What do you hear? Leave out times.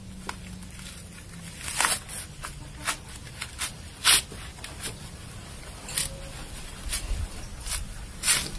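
Fibrous husk of a young kopyor coconut being torn off by hand, in irregular sharp ripping strokes.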